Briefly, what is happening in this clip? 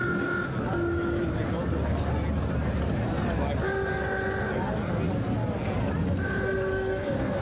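Classic cars and hot rods driving slowly past with their engines rumbling over crowd chatter.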